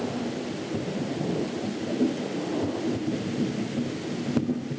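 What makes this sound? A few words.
thunder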